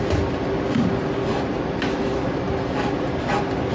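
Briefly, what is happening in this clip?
Scattered light plastic clicks as a plastic cap is twisted onto a plastic coolant overflow bottle.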